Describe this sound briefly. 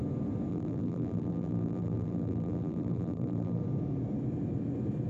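Jet airliner cabin noise from a window seat: a loud, steady low rush of engines and airflow, with a faint steady whine above it.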